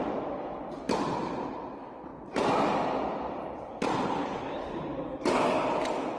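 Tennis ball struck by rackets in a rally: five sharp hits about a second and a half apart, alternating louder and softer. Each hit rings on with a long echo in the large indoor tennis hall.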